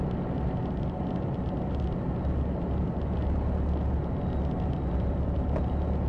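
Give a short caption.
Scania truck cruising at steady speed, a constant low drone of engine and tyre noise heard from inside the cab.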